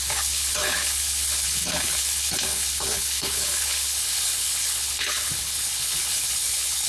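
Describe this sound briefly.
Ground beef, onion, peppers and carrots sizzling in a cast-iron skillet, with a steady hiss, while a metal spoon stirs them with irregular scrapes and taps against the pan.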